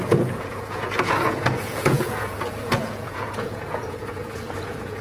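Hands mixing in a large steel cooking pot of sauce, with scattered knocks and clicks against the metal, over a steady low hum.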